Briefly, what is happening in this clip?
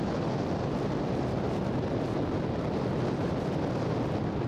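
Strong wind buffeting the camera microphone: a loud, steady, deep rumbling rush that goes on without a break.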